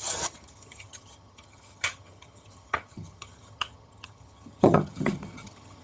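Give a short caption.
Hand woodworking on small pine blocks.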